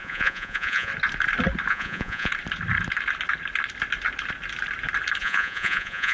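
Underwater sound picked up through a camera housing: a steady muffled hiss with a dense, irregular crackle of small clicks.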